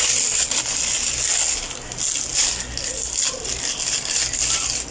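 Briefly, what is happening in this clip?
Packaging and paper rustling and crinkling as they are handled, an uneven string of short crackles.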